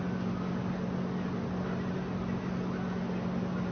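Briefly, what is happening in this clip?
A steady low mechanical hum holding one constant pitch over an even rushing noise, with no change in level.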